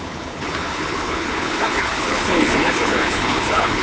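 Steady road-traffic and vehicle noise, growing slightly louder over the first couple of seconds, with faint voices in the background.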